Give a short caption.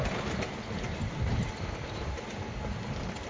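Open golf buggy driving along a paved path: steady low rolling noise of the cart with faint rattling, and wind buffeting the microphone.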